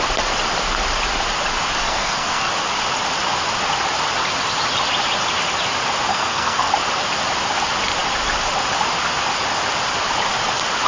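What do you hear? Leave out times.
Steady outdoor background hiss with a faint high steady tone running through it and a couple of light clicks.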